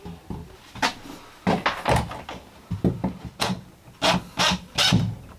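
Handling noise while working on a wooden wiring board: a run of short knocks, scrapes and rustles from hands and a hand tool, sparse at first and coming faster and louder in the second half.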